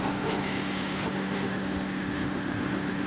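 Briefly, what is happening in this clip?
Pressure washer running: the pump motor gives a steady hum while the water jet hisses and spatters against the brake disc, hub and engine-bay metal.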